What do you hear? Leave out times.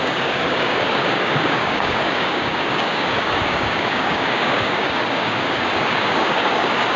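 Shallow river rushing over rocky rapids.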